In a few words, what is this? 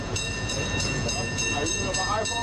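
bell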